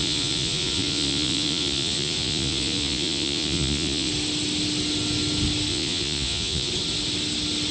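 PE plastic pipe extrusion line running: a steady mechanical drone with a constant hum and a high whine.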